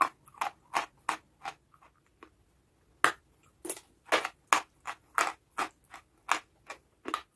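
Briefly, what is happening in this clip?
Close-miked biting and chewing of hard chalky clay.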